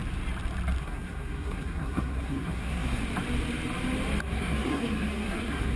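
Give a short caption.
Midget race car engine heard onboard, running loud and steady.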